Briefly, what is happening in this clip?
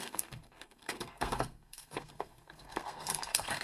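Plastic packaging tray clicking and crackling as an action figure is worked out of it and handled: a run of irregular sharp clicks and taps, broken by a few short pauses.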